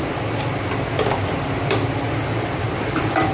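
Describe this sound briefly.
Wooden spatula stirring a bitter gourd and coconut stir-fry in a pot, with scattered scrapes and knocks against the pot.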